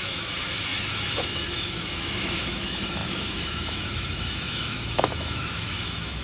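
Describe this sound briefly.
Steady low vehicle rumble.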